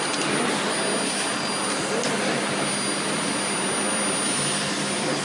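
Vacuum cleaner running steadily with its floor head on a rug: an even rushing hiss with a thin high whine, and a short click about two seconds in.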